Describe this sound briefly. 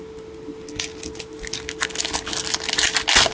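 Crinkling of a fistful of torn-open foil trading-card pack wrappers, coming in irregular bursts with several sharp crackles, while cards are handled. A faint steady hum runs underneath.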